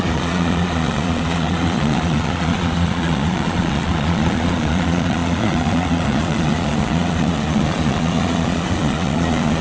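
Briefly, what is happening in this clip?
Kubota DC-105X combine harvester's diesel engine and machinery running steadily at an even speed.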